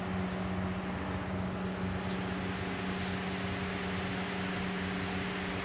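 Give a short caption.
Electric fans running: a steady whirring hum.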